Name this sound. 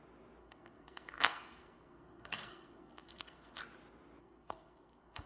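slime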